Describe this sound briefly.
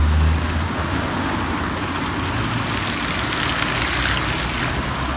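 Cars driving along a wet, slushy street, their tyres hissing on the wet asphalt.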